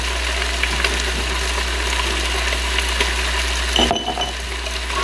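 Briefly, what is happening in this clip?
Squid sizzling on an electric grill pan, a steady hiss over a low steady hum.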